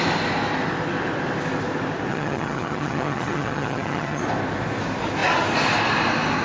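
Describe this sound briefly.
A steady mechanical hum runs throughout.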